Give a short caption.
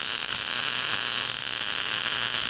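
Eastwood MIG 135 wire-feed welder's arc running a bead on quarter-inch steel.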